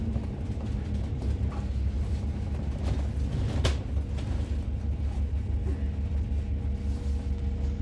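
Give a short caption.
Interior of an Alexander Dennis double-decker bus on the move, heard from the upper deck.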